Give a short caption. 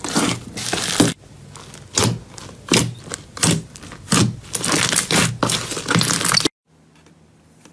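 Slime being stretched and pulled apart by hand, giving dense crackling and popping like tearing.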